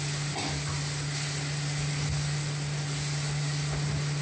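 Pan of spiced onion masala with hot water cooking on the stove, giving a steady hiss over a steady low hum, with a single sharp click about half a second in.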